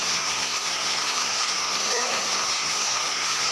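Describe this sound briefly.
Heavy rain falling steadily on corrugated sheet roofs and a flooded lane, with water running off the roof edges: a dense, even patter and hiss with no break.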